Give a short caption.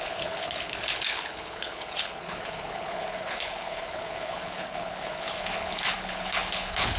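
Blue masking tape and plastic sheeting being peeled off the edges of a cured foam-core fiberglass panel on a glass layup table, with scattered crackles and clicks.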